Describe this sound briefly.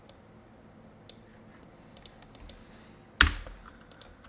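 Computer keyboard keystrokes and clicks over a faint steady hum.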